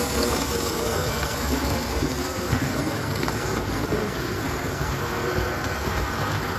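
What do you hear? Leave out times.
00 gauge model trains running on the layout: a steady rumble of small electric motors and metal wheels on the rails.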